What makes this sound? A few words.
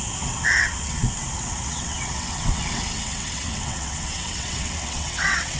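crow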